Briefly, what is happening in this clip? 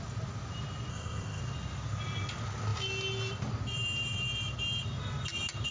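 Road traffic.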